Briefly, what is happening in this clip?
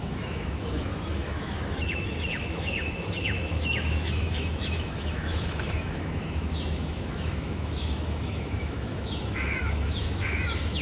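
Birds calling outdoors: crows cawing, mixed with many quick falling chirps from smaller birds, over a steady low background rumble.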